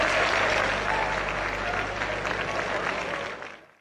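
Audience applauding: many hands clapping in a dense, even patter that fades out near the end.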